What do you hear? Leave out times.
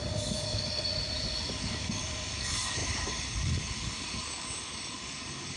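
ETR 700 Frecciarossa high-speed electric train moving slowly along a station platform.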